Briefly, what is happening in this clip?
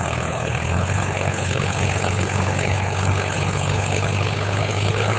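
Tractor diesel engines running steadily under load as two tractors pull tillage implements through worked soil. The low engine note shifts a little a few times.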